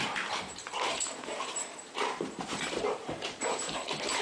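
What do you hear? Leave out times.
A dog whimpering while it rummages through its presents, with irregular rustling and clicking.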